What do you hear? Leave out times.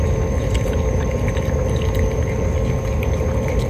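Raccoon chewing grapes, heard as faint scattered clicks and smacks over a steady low hum and a thin, high, steady tone.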